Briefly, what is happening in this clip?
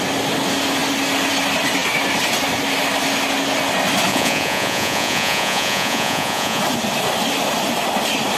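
Passenger train of LHB coaches behind an electric locomotive passing at speed, a loud steady rush of wheels on rail.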